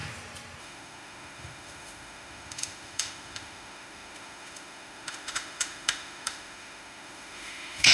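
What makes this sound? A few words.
power screwdriver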